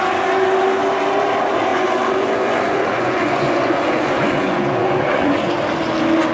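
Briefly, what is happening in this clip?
Several full-bodied Sportsman stock cars racing around a short oval, their engines running hard and steadily, the pitch rising and falling gently as they circle the track.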